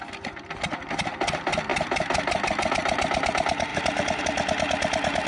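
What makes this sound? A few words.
diesel engine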